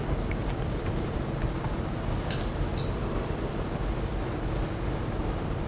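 Steady room hiss and hum, with a few faint, sharp clicks from a laptop being operated.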